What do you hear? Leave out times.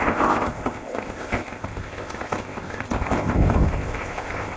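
Mountain bike descending a dirt singletrack: tyres running over dirt and dry leaves, and the bike rattling and knocking over bumps.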